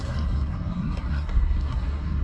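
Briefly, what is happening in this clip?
Sea water gently lapping and trickling among shoreline boulders, with faint small splashes, over a steady low rumble.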